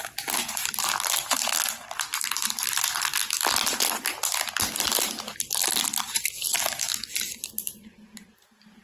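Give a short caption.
Crinkly plastic candy packaging being handled and torn open in several bursts of crackling.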